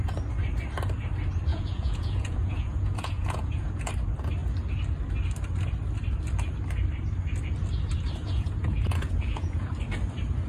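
Steady low background hum with scattered light clicks and taps, and many faint, short high chirps.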